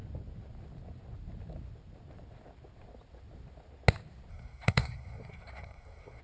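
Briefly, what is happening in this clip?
Footsteps through dry grass with an uneven rumble of wind on a body-worn camera's microphone, swelling and fading.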